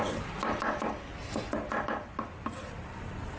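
Kitchen knife chopping tomatoes on a wooden cutting board: a quick, irregular run of sharp knocks of the blade on the board, which stops about two and a half seconds in.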